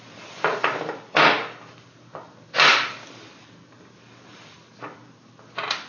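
Several knocks and clunks of hard parts or tools being handled, two of them loud and sharp with a brief ring-out.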